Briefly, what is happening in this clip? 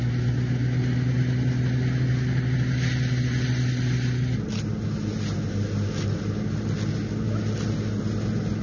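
A small engine runs steadily, holding one low pitch throughout, its tone shifting slightly a few times.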